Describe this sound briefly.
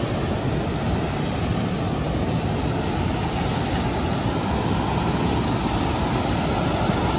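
Creek cascading over granite slabs.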